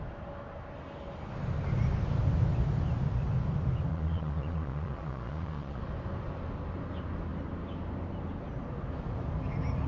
南興溪橋, 大武鄉南迴公路 - waves and bird tweets
The stream flows out of the sea, Waves, traffic sound
Zoom H2n MS+XY
Taitung County, Taiwan, 24 April